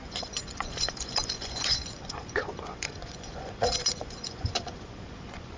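Metal tool clicking and clinking against the hooks and blade of a bucktail lure while a musky is unhooked in a landing net. The clinks come at irregular intervals, the loudest about one and a half seconds in and again near four seconds.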